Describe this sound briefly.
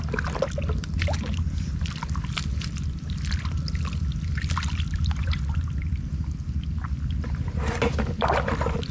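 Boots squelching and sloshing through deep, wet mud and shallow water, in irregular splashes and sucking steps, over a steady low rumble.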